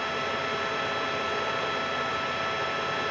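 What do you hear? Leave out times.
Helicopter noise heard from on board: a steady mechanical drone with several constant whining tones over it, unchanging throughout.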